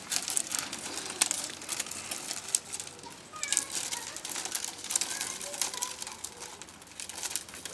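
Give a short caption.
Dried reed stalks crackling and rustling as they are bent and woven by hand into a basket, a dense run of quick, irregular clicks.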